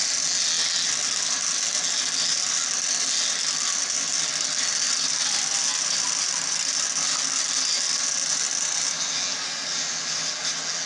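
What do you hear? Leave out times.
Teeth being brushed with a toothbrush.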